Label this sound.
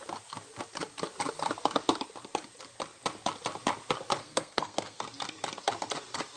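fork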